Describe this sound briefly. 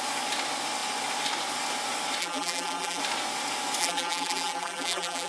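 Solna 125 sheet-fed offset printing press running at a steady pace: a constant mechanical running noise with several steady hum tones and faint scattered ticks.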